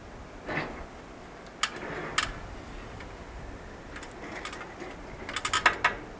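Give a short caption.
Aluminium ladder knocking and clanking against a steel shipping container as someone climbs it.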